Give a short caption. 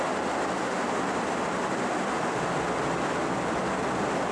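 Steady rushing noise of heavy rain, dense and even with no beat.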